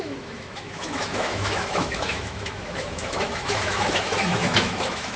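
Water sloshing and splashing irregularly as a person wades waist-deep through spring water in a narrow rock tunnel.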